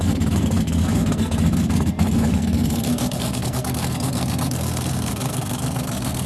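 A steady, loud mechanical drone, like an engine or motor running.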